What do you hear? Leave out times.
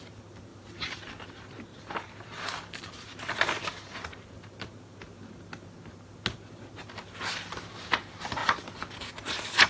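Paper and notebook pages rustling, with scattered small clicks and taps as desk items are handled, irregular throughout, over a faint steady low hum.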